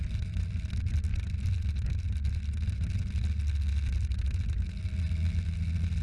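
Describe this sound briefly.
A vehicle's engine running on the move in traffic, its low drone shifting up and down in pitch as it speeds up and slows, over steady road and wind noise.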